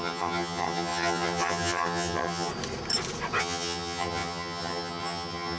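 Dogs playing, with a quick run of short panting, huffing sounds in the first half, loudest about two seconds in, then fading.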